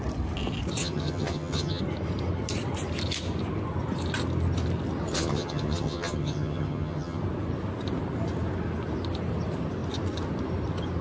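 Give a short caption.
Brompton C Line folding bike being unfolded: irregular sharp clicks and clacks from its hinges, clamps and handlebar stem as the frame is opened out, with a quick run of clicks late on, over a steady low background hum.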